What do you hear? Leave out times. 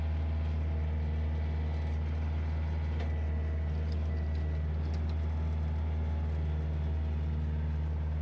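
Compact tractor's diesel engine running steadily.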